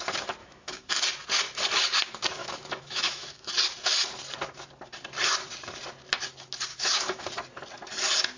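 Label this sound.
knife cutting paper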